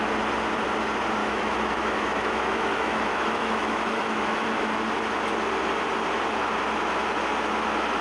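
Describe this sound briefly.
Shantui crawler bulldozer's diesel engine running under load as it pushes earth, with clatter now and then.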